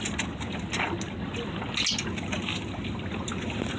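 Water sloshing and trickling along a small sailboat's hull, with scattered rustles and knocks of sail cloth being gathered at the mast; a louder brief rustle about two seconds in and a sharp click near the end.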